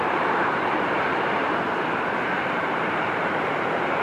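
Boeing 747-400 freighter's four jet engines at takeoff thrust, a loud, steady rushing noise as the heavily loaded jet rotates to lift off.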